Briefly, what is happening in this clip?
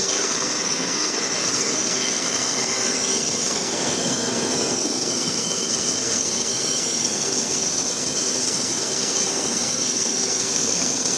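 Particleboard production line machinery running: a loud, steady industrial drone with a strong high hiss and several constant hum tones underneath, unchanging throughout.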